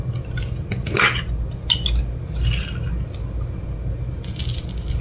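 Handling sounds from slime and makeup mixing: one sharp click a little over half a second in, a lighter click soon after, then short scraping and scattered faint clicks and rustles.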